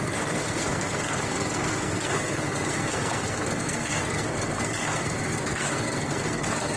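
Machinery running steadily, a continuous noise with a few brief louder moments.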